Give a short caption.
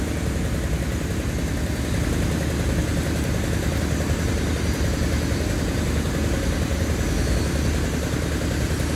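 A small engine running steadily at idle: a low hum under an even hiss.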